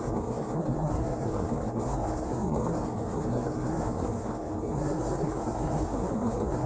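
Ocean waves breaking: a loud, steady wash of surf noise.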